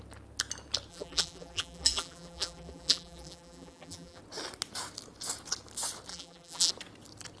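Close-up eating sounds of steamed mud crab: a string of sharp cracks and crunches as the shell is broken apart by hand, then denser chewing and smacking about four and a half seconds in.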